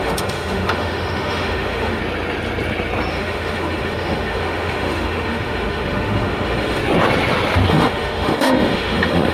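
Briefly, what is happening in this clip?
Mahindra Bolero pickup truck's engine running at low speed, heard from inside the cab.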